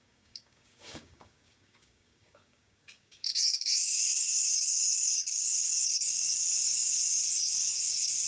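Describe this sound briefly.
A large brown cicada (aburazemi) held between the fingers, buzzing loudly.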